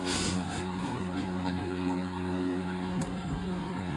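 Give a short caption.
A steady low machine hum holding several fixed pitches.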